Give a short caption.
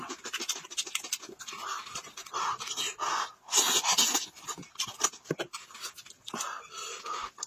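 Close-miked eating sounds of a man chewing roasted meat pulled off the bone by hand: wet chewing, lip-smacking and heavy breathing through the mouth, in irregular, closely spaced bursts.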